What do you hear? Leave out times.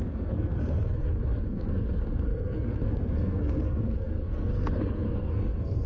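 Steady rumble of wind buffeting the microphone of a camera mounted on a mountain bike riding on beach sand.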